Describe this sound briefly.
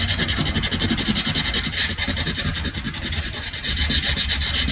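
Wax crayon rubbing back and forth on paper as an area is coloured in: a faint, steady scratchy rubbing.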